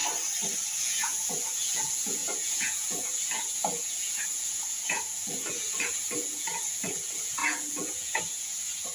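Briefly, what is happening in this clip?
Chopped onions and tomatoes sizzling steadily in hot oil in a non-stick kadai while a wooden spatula stirs them, with many short irregular scrapes and taps of the spatula against the pan.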